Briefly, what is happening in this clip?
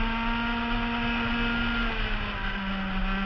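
Rotax 125 Max single-cylinder two-stroke kart engine at full throttle, its note climbing steadily in pitch.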